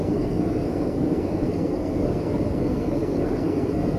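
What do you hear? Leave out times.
LDE2150 diesel-electric shunting locomotive running as it slowly moves a string of covered hopper wagons.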